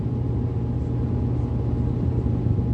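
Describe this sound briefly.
Miller E2 series electric furnace running in heating mode: a steady blower whir over a low electrical hum, with a thin steady whine above it.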